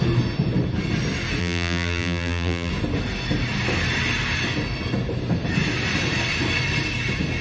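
Freight train of open-top hopper cars rolling past: a steady rumble of steel wheels on the rails.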